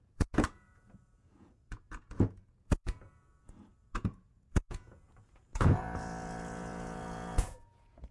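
A pneumatic framing nailer firing 3¼-inch nails into a wooden block: a string of sharp shots, some in quick pairs, running on the limited air of a small 1-gallon pancake-style compressor. About six seconds in, the compressor's motor kicks on with a steady hum and hiss to rebuild pressure, then cuts off abruptly.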